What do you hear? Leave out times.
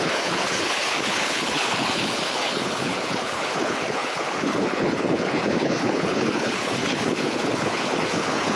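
Shallow surf washing up a sandy beach in a steady, swelling and easing rush, mixed with wind buffeting the microphone.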